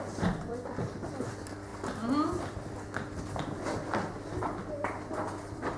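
Indistinct children's voices in a classroom, with scattered footsteps and light knocks as a pupil walks up to the blackboard.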